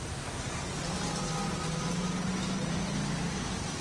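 Steady rumbling hiss of a steaming pot of beef ribs boiling on the stove, with a low steady hum under it.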